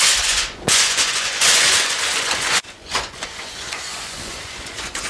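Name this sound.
aluminum foil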